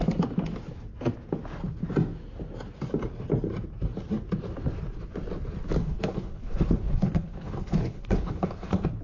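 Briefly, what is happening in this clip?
Irregular dull thunks and rubbing as a rubber edge seal is pressed by hand back onto the plastic rim of a jet ski's storage compartment opening.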